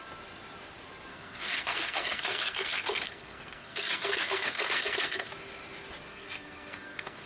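Plastic paint containers being handled: two spells of rapid clicking and rattling, the first starting a little under one and a half seconds in and the second about three and a half seconds in, each lasting about a second and a half.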